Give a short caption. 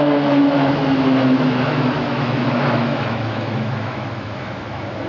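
A formation of six Pilatus PC-9/A single-engine turboprop trainers passing overhead, their propeller drone sliding down in pitch as they pull away.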